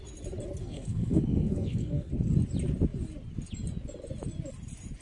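A loft full of domestic pigeons cooing together, a dense low burbling of many overlapping voices that swells about a second in and eases off near the end, with faint thin chirps above it.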